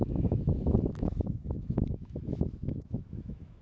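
Handling noise and rustling close to the microphone: irregular crackles and thumps as a handheld camera is moved and turned around against the fabric of a camouflage hunting blind, easing off a little near the end.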